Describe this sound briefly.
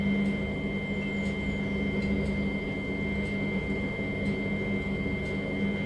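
Miele front-loading washing machine in its wash cycle, the drum tumbling the laundry through the water: a steady motor hum and low rumble with a faint high whine.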